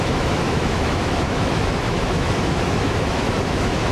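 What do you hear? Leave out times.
Horseshoe Falls at Niagara: a huge volume of water pouring over the brink and crashing into the gorge, heard as a loud, steady, unbroken rushing.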